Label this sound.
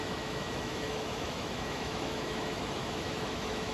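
train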